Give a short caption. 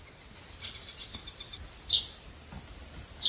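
Small birds chirping and twittering.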